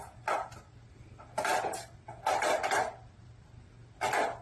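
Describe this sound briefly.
A small dish clattering on a hard floor as a cat knocks it about.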